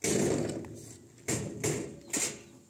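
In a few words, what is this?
thumps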